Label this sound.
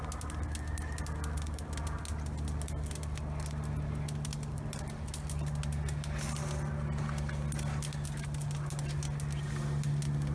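brush fire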